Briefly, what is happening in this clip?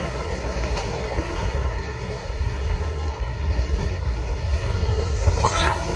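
CSX freight train at a grade crossing.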